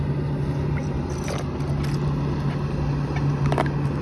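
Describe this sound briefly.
A steady low mechanical hum runs throughout, with a few sharp clicks and knocks from handling a plastic fish bucket and its mesh lid.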